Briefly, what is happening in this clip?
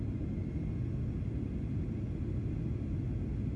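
Steady low cabin rumble inside a Boeing 737-800 on descent: airflow over the fuselage and the CFM56-7B turbofan engines, heard from a window seat beside the wing, with faint steady high tones over it.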